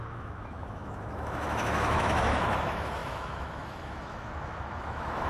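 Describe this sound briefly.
Highway traffic with vehicles passing one after another. Each pass is a slow rise and fall of tyre and engine rush, about five in all.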